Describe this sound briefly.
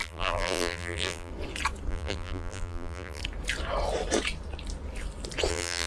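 Close-miked eating: a woman biting into and chewing a crisp-skinned fried food, an irregular run of sharp bites, crackles and mouth sounds.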